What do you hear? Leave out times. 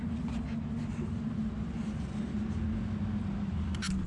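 Dogs panting, with scattered soft clicks and rustles.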